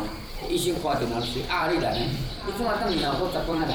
太麻里車站, Taimali Township, Taitung County - At the train station platform
At the train station platform, Train arrives at the station, Bird cry, Station Message Broadcast, Chicken roar, A group of seniors chatting
Taimali Township, 站前路2號, 30 March 2018, ~06:00